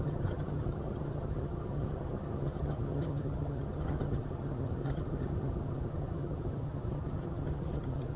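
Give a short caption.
Car driving on a rough road, heard from inside the cabin: a steady low rumble of engine and tyres, broken by three sharp jolts in the later part as the wheels hit bumps in the worn pavement.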